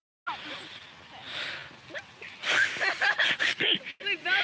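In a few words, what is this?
voices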